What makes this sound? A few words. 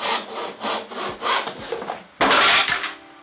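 hand saw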